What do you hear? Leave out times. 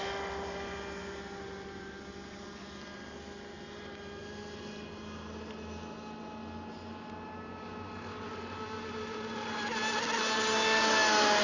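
Delta Force Mini Sniper RC boat's brushless electric motor (Turnigy 3656, 2600kv) whining as the boat runs laps at speed.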